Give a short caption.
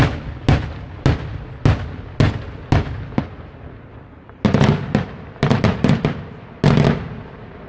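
Daytime fireworks.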